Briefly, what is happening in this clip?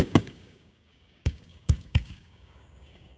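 Fireworks going off.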